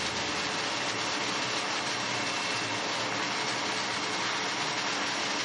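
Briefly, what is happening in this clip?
Concrete mixer truck's engine running steadily with the drum turning as concrete is discharged down the chute: a continuous, even mechanical rumble and hiss.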